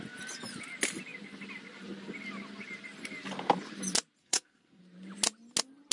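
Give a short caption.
Timber being handled against a wooden A-frame stand: a light background hiss.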